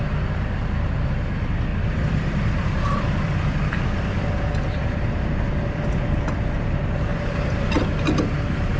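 Diesel semi-truck engine idling nearby, a steady low rumble with a faint constant hum above it. A few sharp clicks about seven and a half seconds in.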